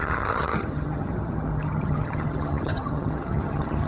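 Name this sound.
water splash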